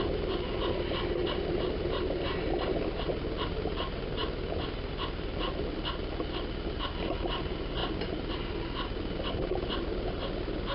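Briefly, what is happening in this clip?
Model freight train running along its track, heard from a car it is pulling: a steady motor whirr and rumble with many small clicks of wheels over the rails.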